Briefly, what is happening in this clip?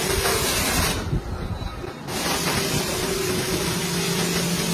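High-pressure washer jet spraying water onto a car's body: a steady hiss of spray with a faint hum underneath.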